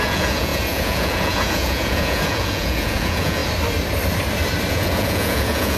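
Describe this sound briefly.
Freight train cars rolling past at speed: a steady, loud rumble of steel wheels on rail, with clickety-clack as the wheels pass over the rail joints.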